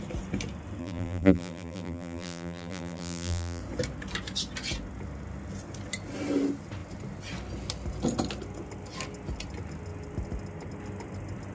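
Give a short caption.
PE plastic rattan strands being handled and woven by hand: scattered light clicks, taps and rustles.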